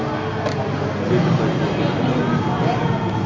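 Indistinct chatter of many voices in a busy café, steady throughout, with a light click about half a second in.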